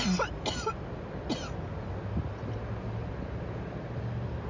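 A person coughs three times: two close together, then a third about a second later. A steady low hum runs underneath.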